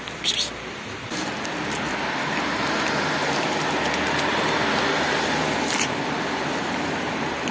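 Road vehicle noise on the street, swelling over the first few seconds and then holding steady, with a single sharp click about six seconds in.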